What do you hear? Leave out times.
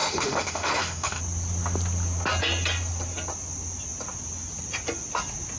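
Scattered clicks and clinks of hand tools on metal parts during engine work, over a steady high-pitched insect drone.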